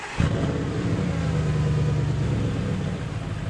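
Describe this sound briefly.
Audi S7's 4.0-litre twin-turbo V8 starting on its stock exhaust.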